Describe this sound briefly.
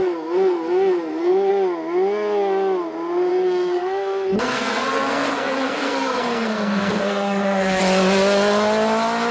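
Kart cross buggies' high-revving motorcycle engines racing flat out, revving to around 16,000 rpm. The engine note climbs and drops with throttle and gear changes.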